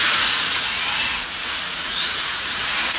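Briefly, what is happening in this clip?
Several 1/24-scale slot cars racing, their small electric motors whining at high pitch over a steady hiss, the whines rising and falling over and over as the cars pass.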